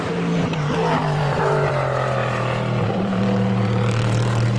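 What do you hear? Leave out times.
Race car engines at speed past the trackside. First a car goes by, its engine note falling as it passes.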